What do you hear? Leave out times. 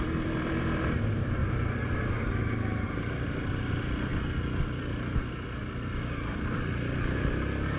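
ATV engine running under way on a dirt trail.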